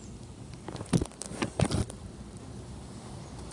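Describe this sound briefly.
A few sharp knocks and clicks.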